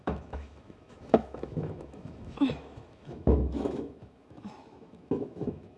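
Irregular thuds and knocks in a small enclosed space, about five over several seconds, as someone climbs down into the barge's engine room.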